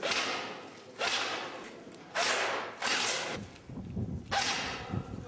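Airsoft rifle shots fired singly, sharp cracks about once a second, each ringing out in an empty brick-and-concrete room. Between about three and a half and five seconds in, a lower rumbling with small knocks.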